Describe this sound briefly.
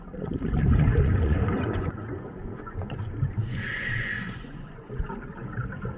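Scuba diver breathing through a regulator underwater.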